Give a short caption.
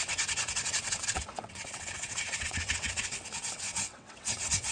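Green scouring pad scrubbing rusted rifle parts in a basin of soapy water, in runs of rubbing strokes broken by brief pauses.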